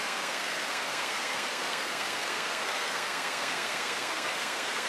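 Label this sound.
river rapids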